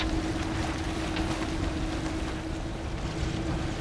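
Wind on the microphone and water washing past a sailboat under way in a light breeze, with a steady low hum that fades out about two and a half seconds in.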